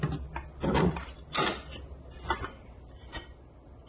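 Wooden boards and offcuts knocking against each other as pieces in a pile of lumber are shifted: about seven separate knocks, the loudest a little under one and a half seconds in.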